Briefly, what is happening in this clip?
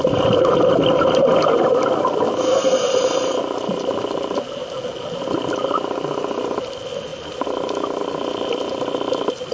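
Scuba diver's regulator breathing heard underwater through a sealed camera housing.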